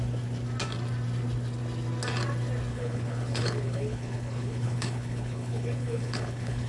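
Sirloin steaks frying in melted margarine in a cast iron pan while a metal spoon bastes them, the spoon clicking against the pan five times, about every second and a half. A steady low hum runs underneath.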